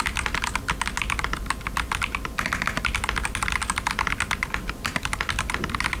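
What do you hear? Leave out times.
Continuous typing on a QWERTICE mechanical keyboard with lubed Holy Panda tactile switches on a polypropylene plate.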